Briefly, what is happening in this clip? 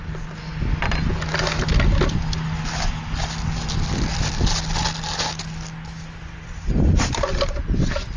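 Handling noise from backpack blower parts being unpacked and assembled: plastic wrapping rustling and crinkling, with irregular clicks and knocks of plastic parts.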